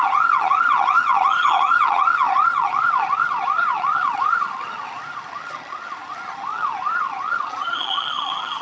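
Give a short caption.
Ambulance siren in a rapid yelp, its pitch sweeping up and down over and over.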